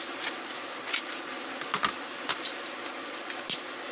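Scissors snipping through grosgrain ribbon in a few separate short cuts, then a single sharp click near the end, the loudest sound, as a disposable lighter is lit.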